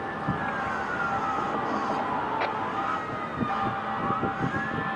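Fire apparatus siren in slow wail mode: one long falling sweep, then rising again near the end, over steady traffic noise.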